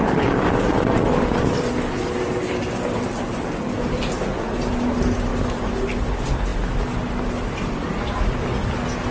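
Rain falling on the alley's roofs and ground: a steady hiss of rain with many separate drops tapping and dripping.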